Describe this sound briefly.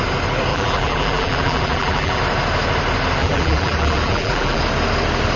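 Diesel engine of a large sleeper coach idling steadily.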